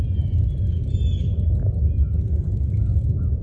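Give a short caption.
Birds calling repeatedly in short, arching chirps.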